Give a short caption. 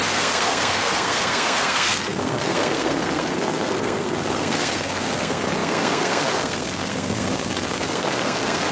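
Steady noise of a helicopter in flight heard from inside the cabin: an even rush of engine, rotor and wind, with no break.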